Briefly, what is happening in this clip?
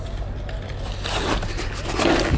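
A steady low hum.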